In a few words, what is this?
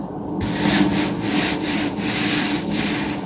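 sponge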